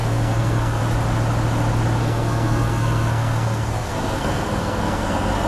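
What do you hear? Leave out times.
Isuzu Erga Hybrid city bus heard from inside the cabin while driving: the diesel-hybrid drivetrain drones steadily over road noise, its pitch stepping up and down several times as it accelerates and eases off.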